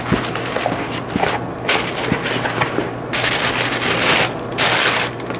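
Tissue paper rustling and crinkling in irregular bursts as it is unfolded inside an opened cardboard box, with one light knock from the box shortly after the start.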